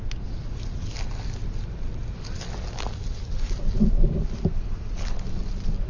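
Steady low outdoor rumble with light rustling in dry grass, and soft footsteps on the grass verge that become distinct about four seconds in.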